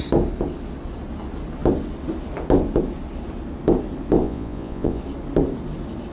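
Stylus writing a word by hand on an interactive display screen: about a dozen light, irregular taps and scrapes of the pen tip against the screen, the sharpest one near the end.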